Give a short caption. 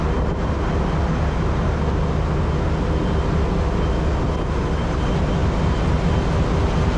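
Cruise ship engine room: MaK VM43C V-12 medium-speed diesel main engines running, a loud, steady mechanical din with a fine rapid pulse, several steady hums and a faint high whine.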